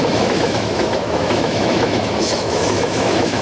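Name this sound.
train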